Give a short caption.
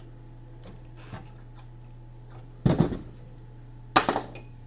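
Metal tools and parts handled at a chipper shredder's blade housing: a few light clicks.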